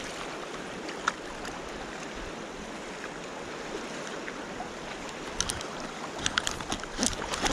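Steady rush of a fast-flowing river. A single click comes about a second in, and near the end a growing run of clicks and knocks from rod and reel handled close to the microphone.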